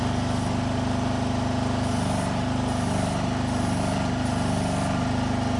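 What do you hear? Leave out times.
Hydraulic power unit of a towable boom lift running steadily while its outrigger legs are lowered.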